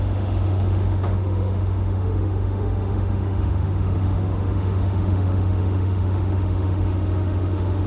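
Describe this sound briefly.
A large engine idling steadily, a deep, even drone.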